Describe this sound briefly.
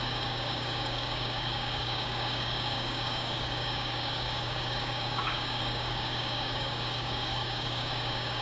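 Steady electrical hum and hiss of room tone.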